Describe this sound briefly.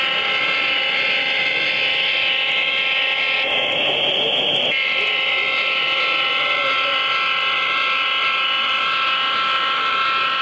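Sound decoder in an HO-scale Union Pacific diesel locomotive model blowing a loud, steady multi-note air horn through its small speaker, held for the whole stretch.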